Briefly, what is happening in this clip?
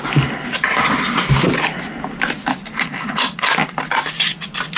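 Hands handling accessory packaging: plastic wrap and small cardboard boxes crinkling and rustling in irregular bursts, with small knocks as items are set down.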